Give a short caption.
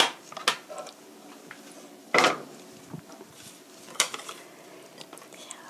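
Wooden spatula clicking and scraping against a frying pan and a ceramic bowl in a few sharp knocks.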